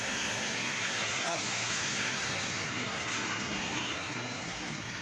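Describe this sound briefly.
Bus engine running with steady street noise, and scattered voices of people boarding.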